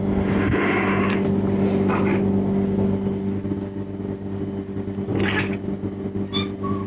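Cats eating wet food from a plate on a stone counter: faint licking and chewing, with a sharp knock about half a second in, over a steady low hum.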